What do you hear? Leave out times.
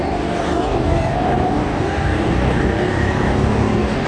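Go-kart engine heard from the driver's seat, revving up and easing off again and again as the kart laps the track.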